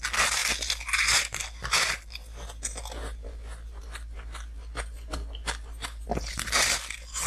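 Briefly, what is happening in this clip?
Close-miked eating of ice: a slab of frozen ice is bitten and the pieces chewed, with dense rapid cracking and crunching.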